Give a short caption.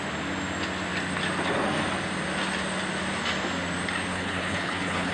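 Caterpillar 345C UHD demolition excavator's C13 diesel engine running steadily under hydraulic load, with a high hydraulic whine that rises and falls as the boom moves. Scattered knocks and clatter from rubble under the bucket and tracks.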